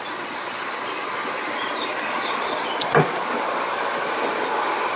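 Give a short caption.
Handling of a SIM card and a small metal SIM card cutter.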